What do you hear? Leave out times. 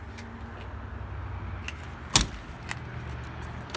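Can-Am Commander 1000's V-twin engine idling as a steady low hum, with scattered light clicks.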